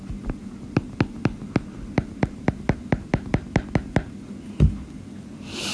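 Stylus tapping on a drawing tablet: a quick run of sharp clicks, about four a second and quickening slightly, as short strokes are drawn, stopping after about four seconds. A single duller thump follows about a second later.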